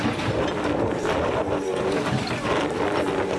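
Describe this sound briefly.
MultiOne articulated mini loader's engine running under load, its note rising and falling, as the steel bucket drives into a pile of broken clay roof tiles, which crunch and clatter continuously.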